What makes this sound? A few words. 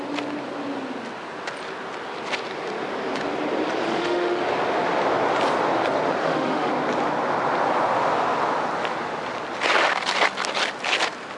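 footsteps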